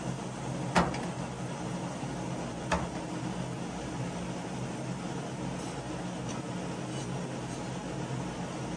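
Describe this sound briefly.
Rolled-ice-cream making.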